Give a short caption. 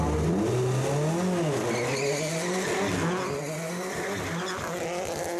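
Hill-climb race car engines at full throttle, revs climbing and falling again and again through gear changes.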